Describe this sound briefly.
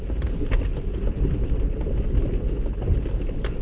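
Cabin noise of a 4x4 driving a rocky dirt trail: a steady low rumble of engine and tyres on loose rock, with scattered knocks and rattles as it jolts over stones.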